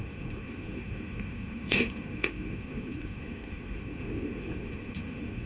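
Steel jewellery pliers clicking against each other and the wire while wire-wrapping a loop: one sharp click about one and a half seconds in, a softer one half a second later, and a couple of faint ticks near the end.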